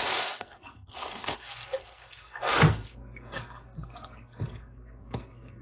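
Thin black plastic bag crinkling and rustling as hands pull it open, followed by a few scattered knocks and scrapes of a spatula in a nonstick pan, the loudest a dull knock about three seconds in.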